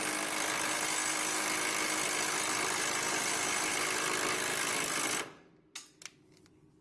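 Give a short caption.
Battery impact wrench hammering on a seized motor-mount nut.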